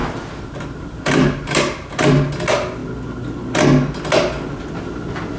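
Hampton Bay Metarie II 24-inch ceiling fan running with a faint steady hum and a series of sharp ticks, roughly two half a second in two short runs through the middle. This is the slight ticking noise that the owner lists as the fan's flaw.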